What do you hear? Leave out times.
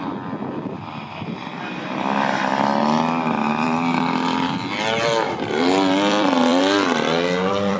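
Radio-controlled Extra 300 aerobatic model plane's engine and propeller, its pitch rising and falling constantly as the throttle is worked through aerobatic manoeuvres.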